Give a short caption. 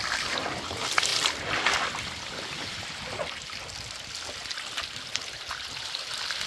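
Water sloshing and trickling, with scattered clicks and a few louder splashes.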